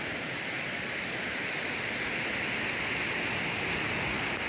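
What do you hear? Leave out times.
Ocean surf breaking and washing on the shore: a steady, continuous rush that grows a little louder.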